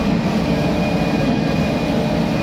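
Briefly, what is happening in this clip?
Roland LEC-330 UV printer/cutter running a print: steady machine noise from the printer.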